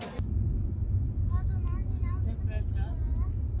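Steady low rumble of a car driving, heard from inside the cabin. It starts abruptly about half a second in, with faint voices over it.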